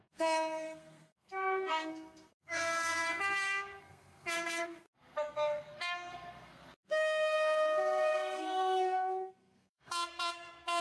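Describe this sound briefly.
A rapid run of British train horns, some twenty short blasts from different trains cut one after another, many of them two notes that step up or down in pitch.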